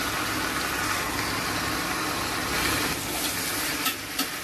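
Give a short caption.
Raw chicken pieces sizzling in hot oil with fried onions and spice paste in a kadai, stirred with a wooden spatula: a steady frying hiss with scattered sharp clicks and knocks.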